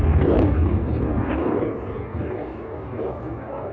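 Aircraft engines going past overhead: a loud, low rumble that fades steadily as the aircraft move away, with voices underneath.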